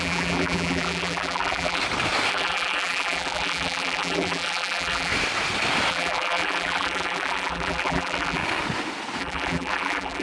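Wind rushing over the microphone with the scrape and hiss of snow under a rider sliding down a groomed piste, with a few low bumps. It cuts off suddenly near the end.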